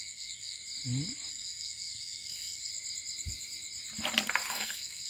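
Crickets trilling steadily in a high-pitched, continuous night chorus, with a few soft clicks and rustles about four seconds in.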